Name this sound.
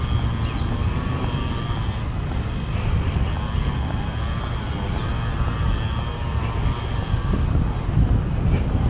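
road traffic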